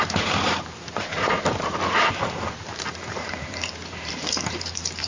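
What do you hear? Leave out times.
Raccoon biting and crunching on a chicken leg: irregular crunches and gnawing cracks, some louder than others, as it chews meat and bone.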